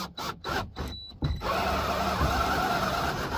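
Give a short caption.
A drill boring a 1-1/2 inch hole in a 2x4 with a Forstner bit.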